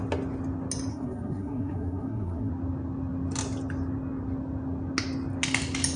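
Scattered light clicks and taps of hands handling a plastic LED lamp housing, its wires and hand tools, with a quick cluster of sharper clicks near the end as side cutters are picked up. A steady low hum runs underneath.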